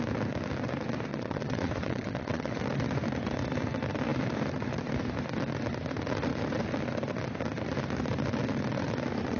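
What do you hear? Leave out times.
Fireworks going off in a dense, unbroken barrage, many bursts overlapping into a steady rumble with crackle on top.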